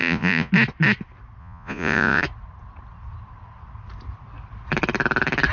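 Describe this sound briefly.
Loud mallard-style duck quacking.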